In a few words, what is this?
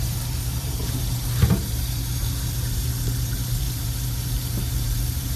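kitchen faucet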